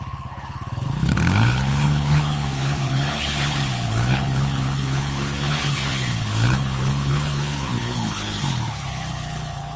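Honda CRF dirt bike's four-stroke single-cylinder engine, ticking over low for about a second and then revved hard, the revs rising and dipping again and again as the bike spins donuts in the mud.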